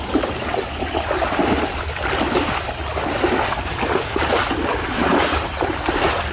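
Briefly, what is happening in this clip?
Two people wading fast through thigh-deep water, their legs churning and splashing with each stride.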